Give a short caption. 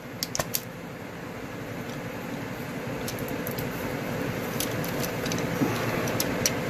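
Handheld rotary leather punch being squeezed through thick leather.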